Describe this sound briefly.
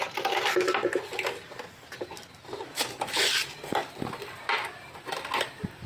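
Thin clear plastic bottles being handled: scattered crinkles, clicks and taps of plastic.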